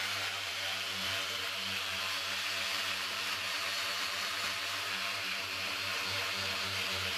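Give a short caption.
Corded electric detail sander running steadily against the inside of a Yamaha FZR plastic fairing, sanding down dried JB Weld epoxy: an even motor buzz with a hiss of sanding.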